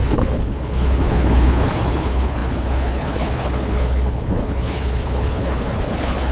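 Wind buffeting the microphone over the rush of churning water from a tour boat's wake, with the steady low drone of the boat's engine underneath.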